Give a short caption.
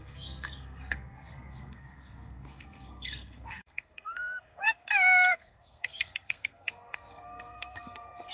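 Indian ringneck parrot calling.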